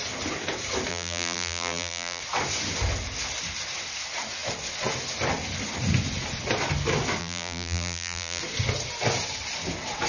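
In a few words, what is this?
rooster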